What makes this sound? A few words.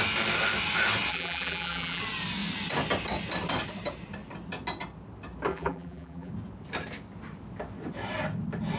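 rotary tool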